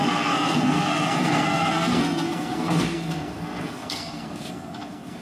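Hyster W45XT electric walkie pallet truck driving along under power, its drive motor running with a steady whine and hum. Two sharp clicks come about three and four seconds in, and the sound eases off toward the end.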